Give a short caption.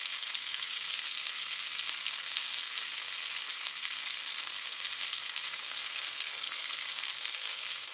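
Cheese and cherry tomatoes sizzling steadily in oil in a small cast-iron skillet on a mini shichirin grill.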